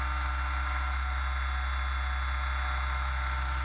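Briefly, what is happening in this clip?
Mikado Logo 600SX electric RC helicopter in flight, heard close up from a camera on its frame.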